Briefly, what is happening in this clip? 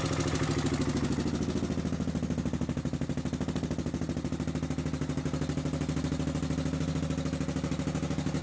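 Air-cooled ATV engine idling steadily, run before its valve clearances are adjusted.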